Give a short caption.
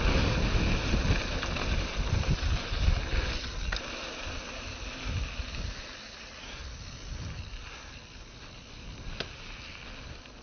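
Mountain bike riding fast down a dirt trail: tyres crunching over dirt and rocks, the bike rattling, and wind rumbling on the helmet camera's microphone.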